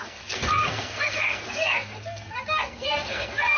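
Children's voices chattering, with a splash of water in a small inflatable pool about half a second in.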